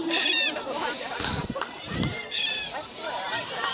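Distant high-pitched shouts from players on a field hockey pitch: one short call about half a second in and another a little after the middle, with a few faint knocks in between.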